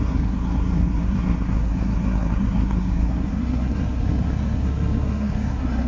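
Polaris Sportsman 850 ATV's twin-cylinder engine running at walking pace while pushing a snow plow, its pitch wavering a little. Near the end the engine note drops back as the throttle eases off.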